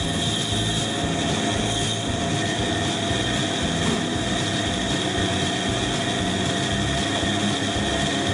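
Pégas fine-cut bandsaw running steadily, its motor and thin blade giving a constant whine over a low rumble.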